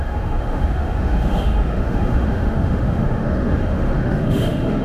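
Steady low rumble of a vehicle running, with two brief high-pitched squeals, about one and a half and four seconds in.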